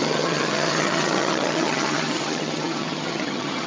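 An engine running steadily, with a fast, even pulsing hum.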